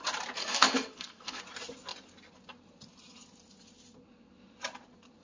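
Wooden spatula stirring seasoned raw ground beef in a stainless steel bowl: soft squishing and scraping strokes, busiest in the first two seconds, with a couple more near the end.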